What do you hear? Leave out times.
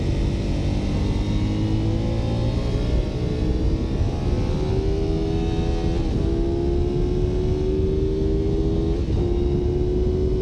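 Aprilia Dorsoduro 750's V-twin engine accelerating hard through the gears.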